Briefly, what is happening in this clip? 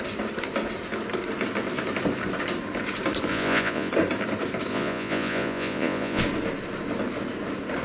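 Kitchen handling noises: dishes and metal utensils clattering and clinking over a steady background noise.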